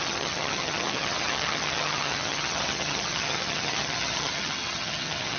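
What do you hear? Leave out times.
High-pressure water jets of an automatic car wash spraying a minivan: a steady, noisy hiss of water with no let-up.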